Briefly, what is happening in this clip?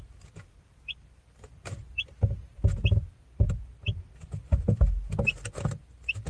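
A young chick peeping.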